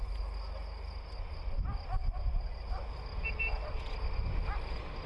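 Small birds chirping in short rising notes, again and again, over a steady low rumble.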